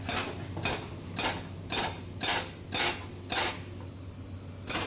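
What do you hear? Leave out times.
Excavator-mounted hydraulic breaker hammering the road surface.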